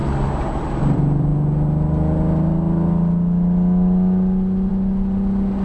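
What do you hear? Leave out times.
A 2004 Nissan 350Z's VQ35DE V6 with aftermarket headers and HKS exhaust, heard from inside the cabin, pulling hard on track. Its pitch climbs through the gears.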